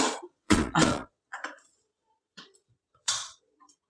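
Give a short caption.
Kitchen items being handled: about eight short knocks and clatters at irregular intervals.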